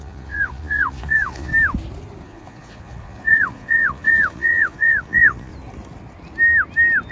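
A person whistling the same short note again and again, each a high whistle that drops sharply in pitch, in quick runs of four to six with pauses between. It is a fancier's whistle calling racing pigeons down into the loft.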